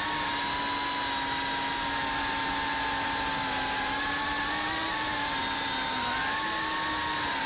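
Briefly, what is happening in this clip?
FPV quadcopter's brushless motors and propellers whining steadily, heard loud and close from the onboard camera. The pitch swells and dips a few times with throttle changes.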